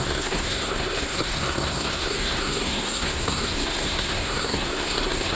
Ln., Zhonghe St., Shulin Dist. - Walking along the stream
Walking along the stream, Insects sounds, Bird calls, Dogs barking
Binaural recordings
Sony PCM D50 + Soundman OKM II